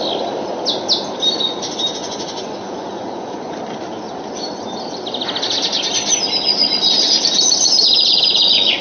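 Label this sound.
songbird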